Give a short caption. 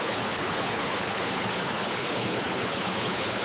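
Waterfall cascading over rocks into a pool: a steady rush of falling water.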